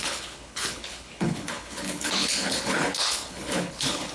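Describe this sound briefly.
Lightweight perlite concrete hive box knocking and scraping against another concrete hive body as it is set on top and shuffled into place to test the fit.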